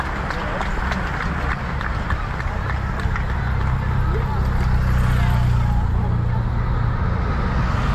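A pack of road racing bicycles rushing past with tyre hiss and a haze of clicking, with spectators' voices throughout. From about halfway, race convoy cars and motorbikes drive past, bringing a low engine hum and road noise that swells twice as they go by.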